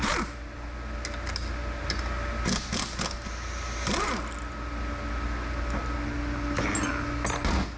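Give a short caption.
Hand tools and metal transmission parts knocking and clinking at irregular intervals during a TH350 transmission teardown.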